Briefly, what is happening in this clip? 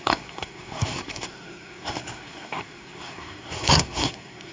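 Scattered small clicks, scratches and rustles of handling.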